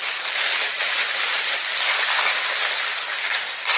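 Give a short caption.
Tissue paper and gift wrapping rustling and crinkling as presents are unwrapped by hand, with a few sharper, louder crackles along the way.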